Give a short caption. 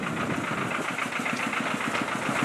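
Small 15-inch-gauge diesel shunting locomotive running over the pointwork and rails, its engine note and wheel noise growing louder as it nears.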